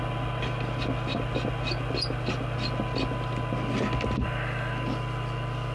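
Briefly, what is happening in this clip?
Scattered clicks and knocks from handling a CB radio and fitting its coax plug, over a steady low electrical hum.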